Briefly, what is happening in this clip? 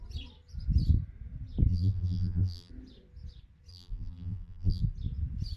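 Garden birds chirping over and over in short high notes, with a dove cooing now and then.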